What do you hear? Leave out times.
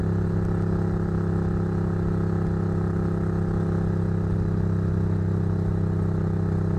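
Ducati GT1000's air-cooled V-twin through Termignoni exhausts, heard close to the pipes.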